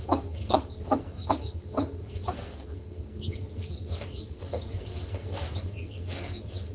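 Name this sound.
chicken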